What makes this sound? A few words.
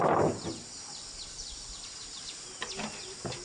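chicken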